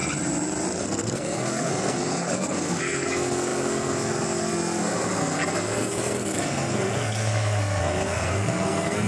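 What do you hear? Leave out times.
Turbocharged 1984 Nissan 720 pickup pulling away hard down a drag strip.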